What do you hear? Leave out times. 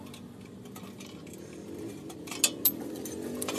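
A motor vehicle's engine running.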